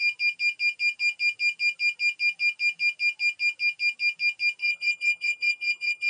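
Fire-alarm buzzer on an ESP32 circuit beeping continuously in a fast, even stream of high-pitched beeps, about six a second. The alarm is triggered because the flame sensor and the smoke sensor both detect fire.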